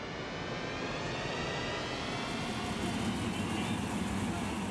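Race car engine running hard, growing steadily louder and rising slowly in pitch, then cut off suddenly.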